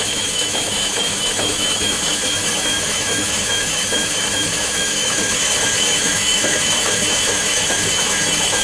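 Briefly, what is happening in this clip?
Samsung 7 kg washing machine's brushed motor, running on newly replaced carbon brushes, drives the drum by its belt.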